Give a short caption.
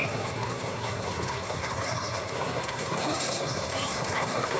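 Cat 329E hydraulic excavator working demolition: its diesel engine running steadily under load while the bucket tears into a concrete-block wall, with continual crunching and clattering of breaking block and rubble and a few short, high squeals.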